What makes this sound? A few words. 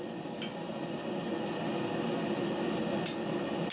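hammer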